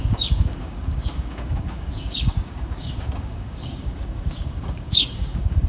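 Sparrows chirping: short, high chirps repeated about once a second, with one louder chirp near the end, over a low rumble.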